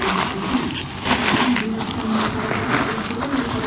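Paper wrapping rustling and crinkling in irregular bursts as it is handled, over a faint low hum.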